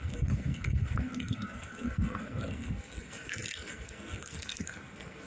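A person chewing and crunching caramelized almonds close to the microphone, as a run of irregular low, soft crunches.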